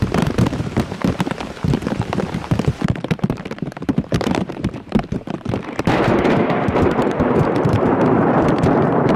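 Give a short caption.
Hailstorm.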